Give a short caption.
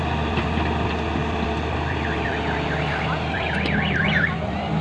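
Diesel engine of a Volvo EW130 wheeled excavator running steadily under load as the hydraulics swing the arm and empty the bucket.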